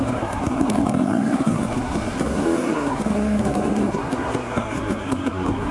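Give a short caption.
Dirt bike engine running hard under riding load.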